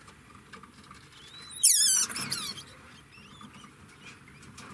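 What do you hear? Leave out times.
Degus calling.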